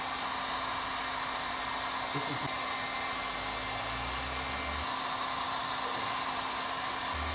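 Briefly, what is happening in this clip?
Handheld electric heat gun running steadily, a continuous rush of blown air with a low steady hum from its motor, warming a vinyl decal.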